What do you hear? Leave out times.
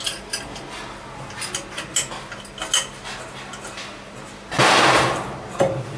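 Small metallic clicks and clinks of screws being fitted and turned by hand on a laser cutting head's mounting.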